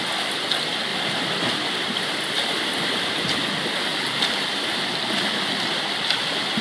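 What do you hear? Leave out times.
Steady rushing of water in an indoor swimming pool, with the splashing of a swimmer's freestyle arm strokes and kicks.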